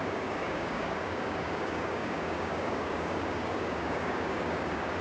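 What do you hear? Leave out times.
Twin CFM56-3 turbofans of a Boeing 737-500 running at taxi power as the airliner turns onto the runway, heard from a distance as a steady rushing hiss over a low hum.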